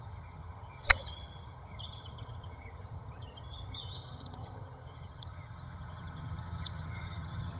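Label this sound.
golf club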